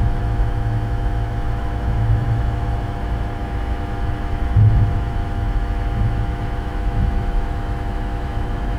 Hilbert mill, Dzierżoniów, Polen - room ambience /w electric buzzing
Dzierżoniów, Hilbert mill, former flour mill, now more of an industrial museum, ambience in a room, buzz of a fluorescent lamp
(Sony PCM D50, Primo EM172)